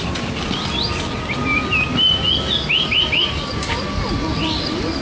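A songbird singing a varied phrase of short chirps and whistles, ending in three quick down-slurred notes about three seconds in, with another call near 4 seconds, over a faint steady high tone.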